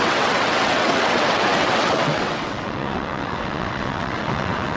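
Sea waves washing onto the shore: a loud rush that swells and then falls away about three seconds in, leaving a quieter steady hiss.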